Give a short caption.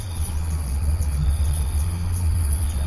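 Steady high-pitched drone of insects calling in the grass, over a continuous low rumble.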